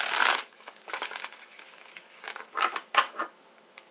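Rustling of tarot cards being handled: a dense rustle at the start, then a few short, quieter brushes and slides.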